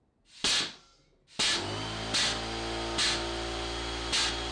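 Home-built compressed-air Nerf blaster firing foam balls: four short, sharp blasts of air, the first, about half a second in, the loudest. From about one and a half seconds in, a steady hum runs beneath the shots.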